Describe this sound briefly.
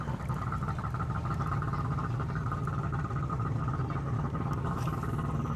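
A small boat engine running steadily close by.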